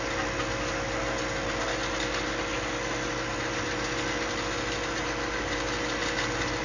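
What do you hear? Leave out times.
A steady mechanical hum with a couple of held tones, with faint clusters of fine, scratchy high ticks now and then.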